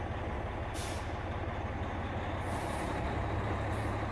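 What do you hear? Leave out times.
Oshkosh truck's diesel engine idling steadily, heard from inside the cab.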